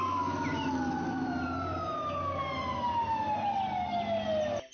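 Fire engine siren wailing in one long, slow fall in pitch, with a second siren overlapping and the low rumble of the truck's engine underneath. It cuts off suddenly near the end.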